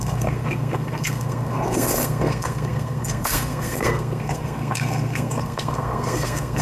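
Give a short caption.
Close-miked mouth sounds of eating braised kimchi with pork: wet chewing and smacking.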